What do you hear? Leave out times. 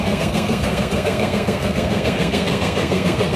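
Steam traction engine working under load against a belt-driven dynamometer, its exhaust beating in a fast, even rhythm without a break.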